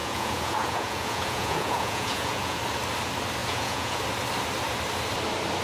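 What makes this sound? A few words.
knife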